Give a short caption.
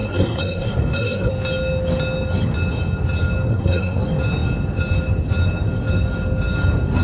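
Narrow-gauge steam locomotive 099 903-7 working a train past at low speed.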